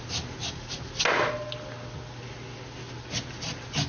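Large kitchen knife cutting the waxed skin off a rutabaga over a glass cutting board: a series of light cutting clicks, with one sharp, loud click a little over a second in that rings briefly, like the blade striking the glass.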